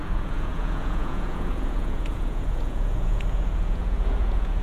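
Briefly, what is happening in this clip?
Road traffic on a city street.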